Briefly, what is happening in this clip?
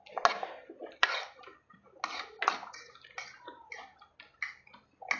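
Close-miked eating sounds: spaghetti noodles slurped in and chewed.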